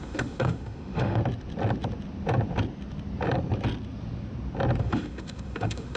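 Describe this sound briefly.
Irregular metallic clicks and clinks of hand tools working on a small model-airplane engine and its mount, over a steady low hum.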